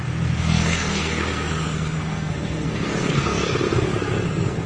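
A vehicle engine running, with a steady low hum and two swells of hiss, about a second in and again near three and a half seconds.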